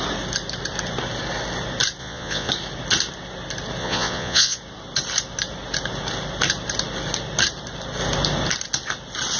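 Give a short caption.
Craft knife blade cutting paper: irregular sharp clicks, often in quick clusters, as the blade is pressed in and drawn along the cut outlines.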